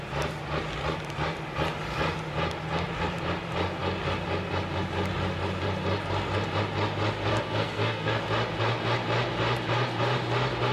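John Deere 4050 pulling tractor's six-cylinder diesel engine running at the start line: a steady low drone that pulses regularly about twice a second, its stack putting out thickening dark smoke.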